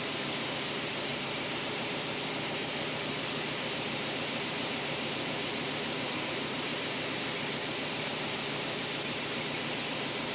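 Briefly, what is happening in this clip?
Hastings diesel-electric multiple unit 203 001 running along the line: a steady mix of engine and running noise.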